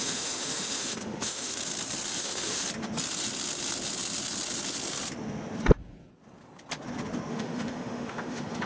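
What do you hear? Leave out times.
MIG welder laying a series of beads on a steel cross-member.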